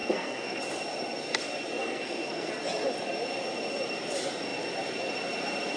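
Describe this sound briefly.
Steady outdoor background noise.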